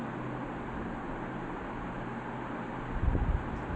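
Steady hiss and faint low hum from an open microphone on a video call, with one low thump about three seconds in.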